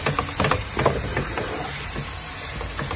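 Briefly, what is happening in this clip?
A spatula stirring and scraping a lentil and masala mix around a nonstick frying pan, with steady sizzling and irregular clicks of the spatula against the pan as the spices fry.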